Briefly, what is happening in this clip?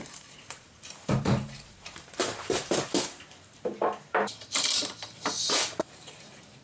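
A series of knocks and taps as wooden bench parts are handled and fitted, with one heavier thump. Next comes a brief burst from a cordless impact driver driving a pocket-hole screw.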